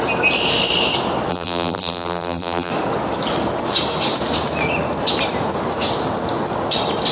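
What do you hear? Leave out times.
A squirrel going off in alarm: fast, repeated high chips throughout.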